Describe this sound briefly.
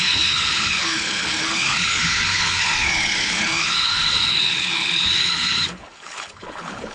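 Electric deep-drop fishing reel winding in line, with the rod bent over under load. Its motor whines steadily.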